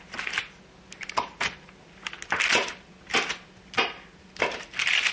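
Chef's knife cutting a tray of chocolate-topped bars into pieces: a series of short, sharp cuts, each one cracking through the hardened chocolate layer and knocking down onto the parchment-covered counter.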